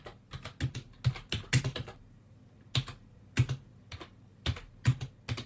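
Keys on a computer keyboard being typed in quick irregular runs of clicks, with a pause of about a second midway.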